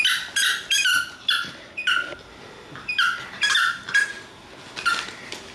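Staffordshire bull terrier puppy whining and yipping in a string of short, high-pitched squeals, about a dozen in quick clusters, pestering an older dog to play.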